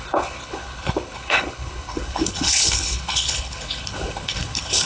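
Scattered clicks of a spoon against a steel kadai as ginger-garlic paste goes into the hot oil, then from about two and a half seconds in a soft sizzle and stir as onions and peanuts fry while a wooden spatula mixes them.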